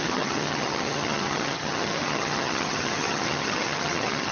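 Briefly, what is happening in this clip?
Leonardo AW109 twin-turbine helicopter running down after engine shutdown, its main rotor still turning.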